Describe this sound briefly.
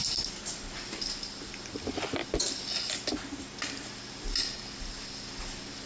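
Airsoft guns firing in a woodland skirmish: scattered sharp clicks and snaps at an irregular pace.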